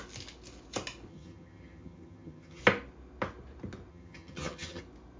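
Chef's knife slitting shallots and knocking on a wooden cutting board: a handful of sharp knocks at uneven intervals, the loudest about three seconds in.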